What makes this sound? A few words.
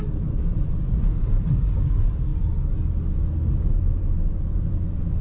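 car horn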